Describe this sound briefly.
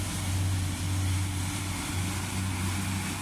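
Diesel engines of Hino dump trucks running under load as they drive past close by, a low steady drone with no break in it.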